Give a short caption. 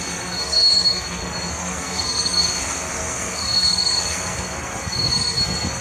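CN freight train of covered hopper cars rolling past, its steel wheels rumbling on the rails.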